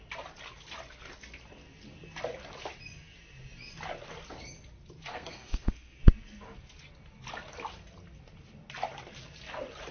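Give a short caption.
A wet, soapy dog's coat being scrubbed by hand, with water splashing, in a run of irregular rubbing strokes.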